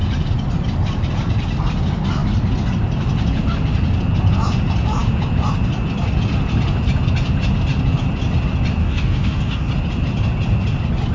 Next to the ecological pool, Bird sounds, Voice traffic environment
Zoom H2n MS+XY+Sptial audio
Taipei City, Taiwan, 17 August 2016, ~20:00